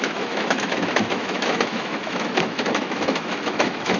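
Heavy rain pattering hard on the roof, heard from inside as a dense, even patter of drops.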